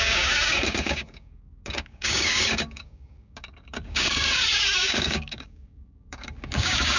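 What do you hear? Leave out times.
Short clicks of screws and parts being handled.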